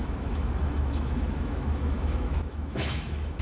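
Outdoor background: a steady low rumble, with a single short, high bird chirp about a second in and a brief rush of noise about two and a half seconds in.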